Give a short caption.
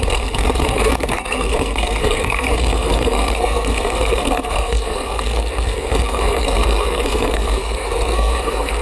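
Mountain bike riding down a rough dirt and stony forest trail: steady wind rumble over the microphone, with tyre noise on the dirt and frequent small rattles and knocks from the bike over stones and roots.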